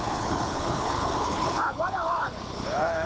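The engine and propeller of a single-engine jump plane running close by: a steady, loud noise. A voice-like pitched sound cuts in over it twice in the second half.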